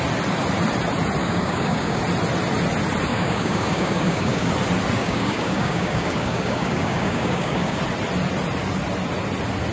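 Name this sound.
stream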